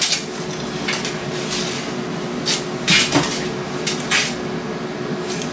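A few scattered knocks and clinks of a cereal bowl and spoon on a desk, the loudest about three seconds in, over a faint steady hum.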